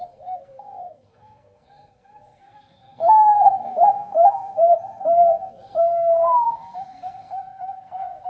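Zebra dove (Bangkok-type perkutut) singing. After a few soft notes, about three seconds in it breaks into a loud run of quick rolling coos, which trail off into softer, faster notes near the end.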